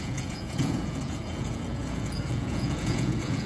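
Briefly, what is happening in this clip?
A side-by-side utility vehicle driving at low speed with its engine running, towing a four-wheeled steel cart trailer that rattles and clanks over rough ground.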